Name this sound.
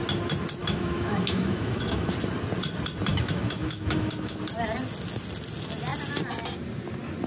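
welding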